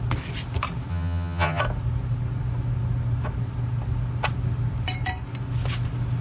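Small metallic clicks and ticks as a motorcycle rear-view mirror is handled and screwed onto its handlebar mount, with two sharp, ringing metal clinks about five seconds in. A steady low hum runs underneath.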